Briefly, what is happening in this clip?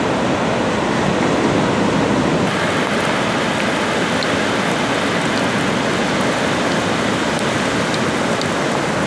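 Heavy ocean surf from hurricane swell: a steady rush of breaking waves.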